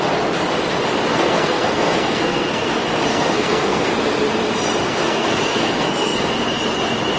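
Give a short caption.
New York City subway trains passing through an underground station.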